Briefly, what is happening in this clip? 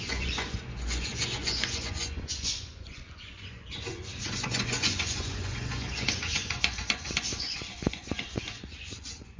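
Toothbrush bristles scrubbing rust stains off painted car body metal around the fuel filler opening. The rubbing strokes are scratchy and continuous, with two short pauses.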